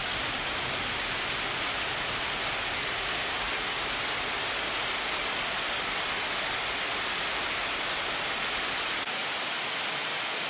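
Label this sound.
jet engine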